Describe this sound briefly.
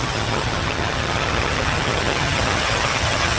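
River water rushing steadily in a channel, an even hiss with a low rumble underneath.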